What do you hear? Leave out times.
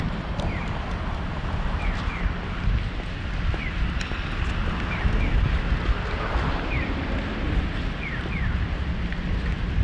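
Busy city street ambience: a steady low traffic rumble and hum, with wind buffeting the microphone. Short high chirps come and go through the first two-thirds.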